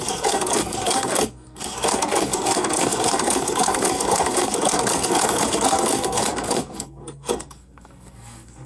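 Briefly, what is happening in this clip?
Hand-cranked walking foot cobbler sewing machine stitching leather: rapid mechanical clicking of the needle, walking foot and flywheel.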